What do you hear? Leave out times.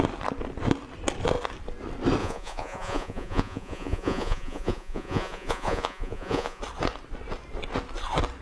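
A block of refrozen ice being bitten and chewed: steady crunching and crackling made of many sharp crisp cracks.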